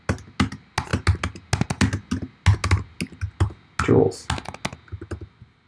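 Typing on a computer keyboard: a run of irregular keystrokes that stops about half a second before the end.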